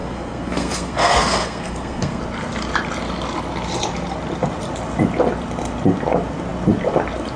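Cola being drunk from a can: faint liquid sounds and a string of small gulping swallows in the second half, after a short hiss about one and a half seconds in.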